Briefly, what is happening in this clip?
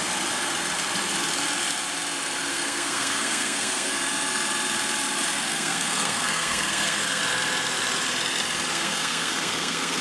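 iRobot Roomba robot vacuum running on a hardwood floor: its suction fan and brushes give a steady whir with a constant whine.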